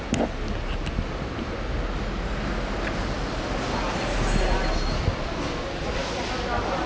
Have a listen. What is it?
Sound effects > Human sounds and actions
20250326 MercatSantAndreu Humans Commerce Quiet Nice
Urban Ambience Recording in collab with Martí i Pous High School, Barcelona, March 2025, in the context of a sound safari to obtain sound objects for a sound narrative workshop. Using a Zoom H-1 Recorder.
Nice, Humans, Commerce, Quiet